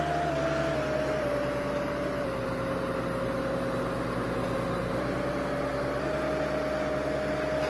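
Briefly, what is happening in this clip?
Sakai SV515D vibratory road roller running as it drives on a dirt road: a loud, steady engine and machine noise.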